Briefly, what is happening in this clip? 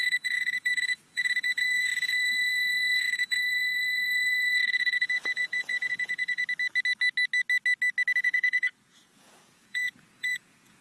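Garrett handheld pinpointer probe beeping at a high pitch: a few single beeps.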